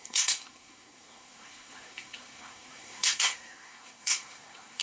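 Sharp metallic clicks from a 1911 pistol's steel slide and parts being handled during reassembly. There is one click just after the start, a louder double click a little past three seconds in, and one more about a second later.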